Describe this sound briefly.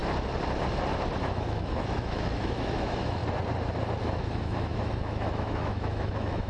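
KTM 690 Duke IV's single-cylinder engine, breathing through an Akrapovic slip-on exhaust with the catalytic converter bypassed, running steadily at a moderate cruise. Wind noise over the microphone rises and falls over the engine sound.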